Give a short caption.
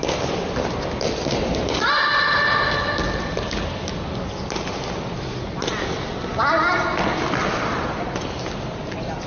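Shouts echoing in a sports hall.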